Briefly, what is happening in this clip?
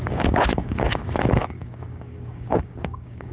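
Footsteps and knocks from a handheld phone being carried and moved while walking, a string of uneven taps and thumps.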